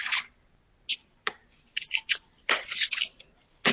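Scissors cutting pieces of a paper-pulp egg carton: a string of short, crisp snips at irregular intervals, the first slightly longer and rustling.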